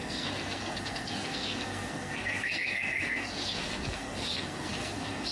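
Small birds chirping in short high calls, with a louder quick run of about six notes in the middle over a faint steady background hiss.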